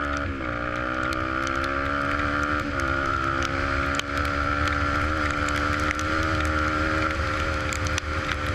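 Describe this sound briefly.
Yamaha 125 dirt bike engine running under throttle, its pitch rising and dipping as the rider accelerates and backs off.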